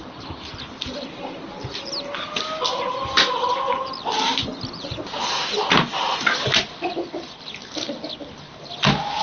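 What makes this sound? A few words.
chickens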